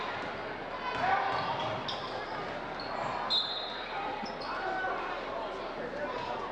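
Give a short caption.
Basketball bouncing on a hardwood gym floor during play, with short high squeaks and the voices of people talking, all echoing in a large gymnasium.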